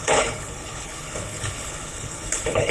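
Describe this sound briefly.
Chopped onion sizzling in hot fat in a stainless steel pot, stirred with a wooden spoon.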